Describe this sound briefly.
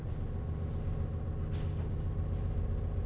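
Interior of an Orion VII city bus under way: a steady low drivetrain rumble.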